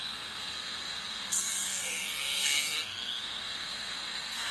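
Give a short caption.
Dremel rotary tool running with a high whine while scoring the plastic bottle shrunk over a plaster buck.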